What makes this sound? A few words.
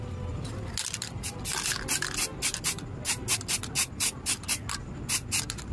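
spray can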